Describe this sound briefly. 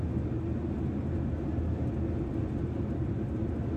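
Steady road and engine noise heard inside a truck's cab while driving at highway speed.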